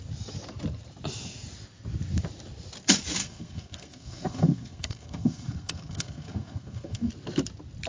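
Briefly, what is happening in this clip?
Irregular knocks, bumps and clicks of fish and gear being handled on a wooden boat deck and in a cooler box. A few sharp knocks stand out.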